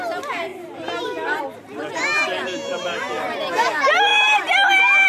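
Children's voices chattering and calling out, getting louder about two-thirds of the way in, with high-pitched drawn-out shouts near the end.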